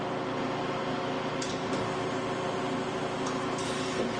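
Fortune V-Turn 36 CNC lathe running: a steady machine hum of several tones, with a few short hissing sounds from about one and a half seconds in as its tool turret moves.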